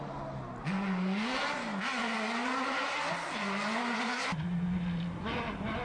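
Off-road rally buggy's engine revving hard, its pitch rising and dipping as it shifts, with a loud hiss of tyres scrabbling on gravel. About four and a half seconds in the sound changes abruptly to the engine at a steadier pitch.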